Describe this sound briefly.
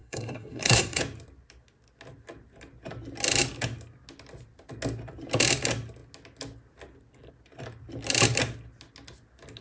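Odhner pinwheel arithmometer.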